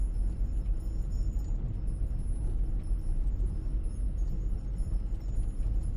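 Fiat Scudo camper van driving along a track, heard from inside the cab: a steady low engine and road rumble.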